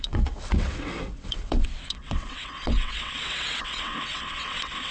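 A handful of sharp knocks or thumps in the first three seconds, then a steady soft hiss.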